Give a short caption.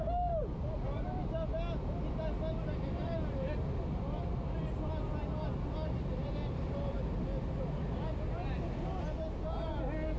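Steady, loud drone of a light aircraft's engine and propeller heard from inside the cabin, with indistinct voices over it at times.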